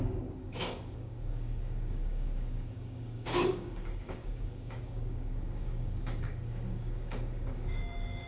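Passenger lift travelling up its shaft, its drive humming steadily, with two sharp clatters about a second and a half and three seconds in. Near the end the hum falls away as the car slows and stops at the landing, and a few steady high tones begin.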